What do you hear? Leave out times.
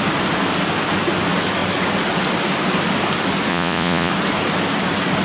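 Monsoon rain falling steadily on leaves, an even hiss with an occasional faint tick of a single drop.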